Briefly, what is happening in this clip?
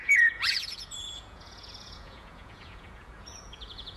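Male common blackbird singing: repeated phrases of low, fluty warbling notes, each trailing off into a higher, softer squeaky twitter.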